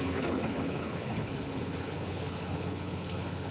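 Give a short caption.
Hydraulic excavator's diesel engine running steadily.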